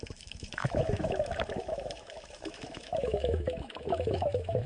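Underwater gurgling and bubbling with low rumbling water movement, heard on a camera submerged on a reef dive. The bubbling gets louder and busier in the second half.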